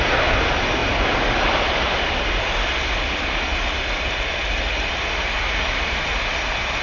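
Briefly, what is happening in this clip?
Boeing 737-800's twin jet engines at takeoff power during the takeoff roll.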